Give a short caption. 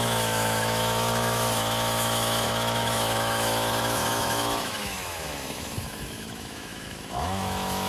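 Wild Badger 26cc two-stroke multi-tool with a brush-cutter blade running at full throttle while cutting grass.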